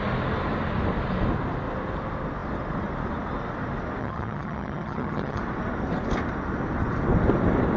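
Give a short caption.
Road and traffic noise on a ride aboard a small motor scooter in city traffic, with cars and other vehicles passing and engine hum rising and falling.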